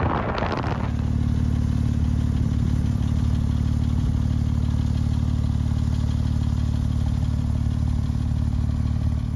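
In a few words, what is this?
car exhaust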